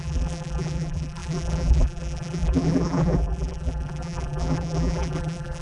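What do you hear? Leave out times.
Honda ATV engine running steadily at low speed.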